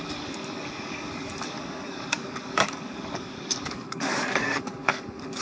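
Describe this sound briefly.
HP Officejet 4500 inkjet all-in-one printer printing: a steady mechanical whir broken by sharp clicks from the print and paper-feed mechanism.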